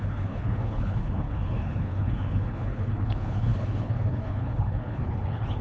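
Steady low hum of distant city traffic, with a few faint high chirps near the end.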